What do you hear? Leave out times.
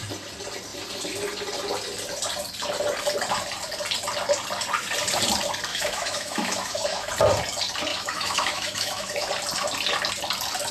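Water from a kitchen tap running and splashing in a sink while a wet cat is washed by hand.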